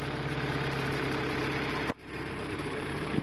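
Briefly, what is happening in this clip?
2001 CAT 420D IT backhoe loader's 4.2 L diesel engine running steadily.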